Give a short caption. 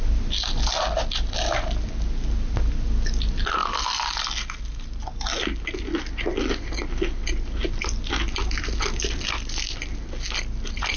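Close-miked biting and chewing of a crisp fried pastry pocket: many short crunches and clicks in quick succession.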